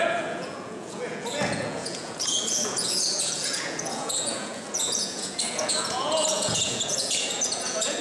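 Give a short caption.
Basketball bouncing on a wooden gym floor during live play, with players' voices and shouts mixed in, heard in a large indoor hall.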